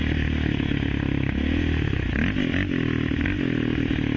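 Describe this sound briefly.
Yamaha Raptor 700 ATV's single-cylinder four-stroke engine running through an Alba Racing aftermarket exhaust, its revs rising and falling with the throttle while riding.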